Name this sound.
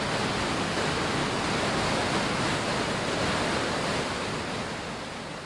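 waterfall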